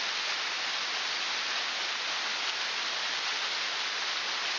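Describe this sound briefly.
Waterfall pouring and splashing over rock right beside the microphone: a loud, steady rush of falling water.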